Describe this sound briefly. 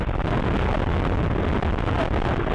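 Loud, steady rushing of wind buffeting the microphone, heaviest in the low end.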